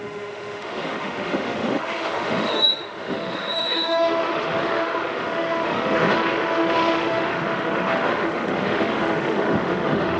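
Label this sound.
freight train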